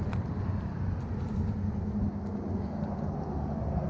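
Road traffic: a motor vehicle engine running with a steady low hum.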